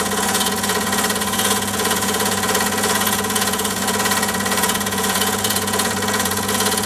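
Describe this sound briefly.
Steady mechanical hum and whir of a film projector running, with a mains buzz.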